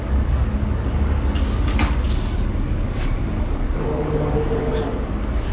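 Steady low background rumble with a few light metal clicks and clinks as the piston pin is fitted into the Honda Activa's piston and connecting rod. A brief steady hum comes in about three and a half seconds in.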